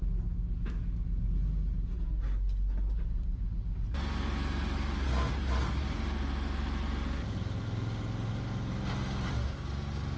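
A large engine running steadily, heavy-truck in character. About four seconds in the sound changes abruptly to a louder, hissier engine noise.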